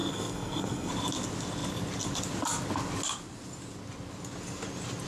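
Small handling noises: a few short clicks and scrapes, clustered about one and a half to two and a half seconds in, as a scalpel blade and fingers work thin glued leather covering off a metal camera body, over a faint steady hum.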